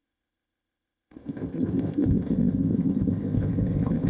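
Silence for a little over a second, then muffled water noise starts suddenly: deep, continuous bubbling and gurgling from a camera held underwater in a fish pond.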